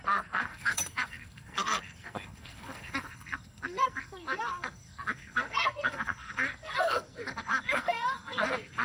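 A flock of ducks, white domestic ducks, black ducks and mallards, quacking over one another in many short, overlapping calls while crowding for food. A few sharp clicks come in the first two seconds.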